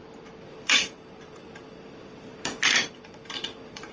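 A few light clicks and taps from handling a glue tube against a balsa model frame on a cutting mat: one sharp click about a second in, a louder cluster near three seconds, then a couple of fainter ones, over a faint steady hum.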